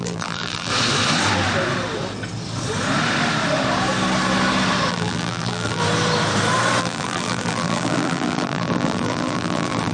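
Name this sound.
car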